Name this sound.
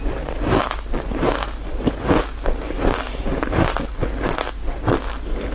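ice chewing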